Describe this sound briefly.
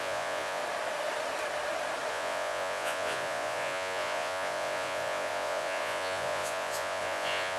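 A quiet, steady room hum.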